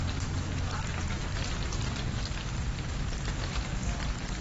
Schulstr., Beselich Niedertiefenbach - playground, rain drops
playround near old school, under the big oak tree ("Hitler-Eiche"), rain drops falling from the leaves, an aircraft, distant voices
(Sony PCM D50, DPA4060)
Beselich, Germany, 13 July 2014